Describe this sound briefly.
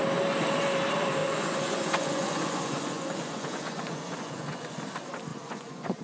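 A school bus driving past.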